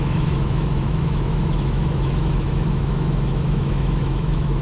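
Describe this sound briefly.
Helicopter in flight: a steady, unchanging drone of rotor and engine with a strong low hum.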